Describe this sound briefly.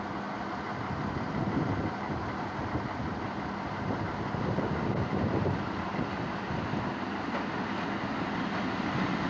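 A train pulling in alongside a station platform: a steady engine hum grows louder as it draws level.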